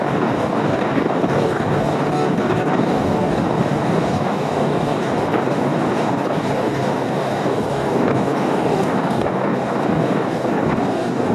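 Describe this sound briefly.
Motorcycle cruising steadily on the road: engine and tyre noise under a constant rush of wind on the microphone, with a faint steady whine.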